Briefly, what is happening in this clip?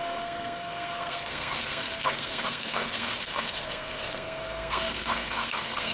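Radio-control servos whirring in two short runs as their horns swing, over a steady high whine.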